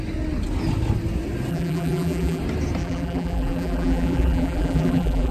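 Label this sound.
vehicle engine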